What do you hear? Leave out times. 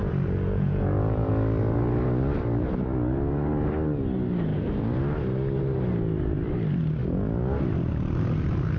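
Pit bike engine revving hard under race throttle.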